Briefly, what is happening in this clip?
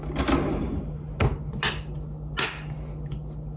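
Knocks and clatter of kielbasa pieces and a utensil in a frying pan, as the pieces are put in and moved around to brown.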